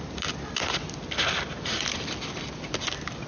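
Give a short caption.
Fabric scissors snipping through cotton fabric in short, irregular cuts, with the light crackle of the fabric being handled between cuts.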